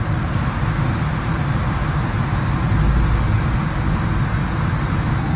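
Steady cabin noise of an airliner in cruise flight: a deep, even rumble with a hiss above it.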